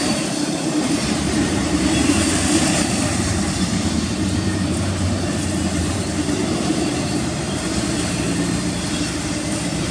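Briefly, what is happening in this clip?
Double-stack intermodal freight train's well cars rolling steadily past close by, a continuous rumble of steel wheels on the rails.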